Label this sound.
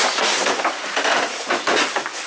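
footsteps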